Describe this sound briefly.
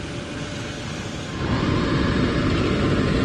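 A cobbler's finishing machine runs steadily while the edge of a rubber boot sole and heel is sanded on its spinning sanding drum.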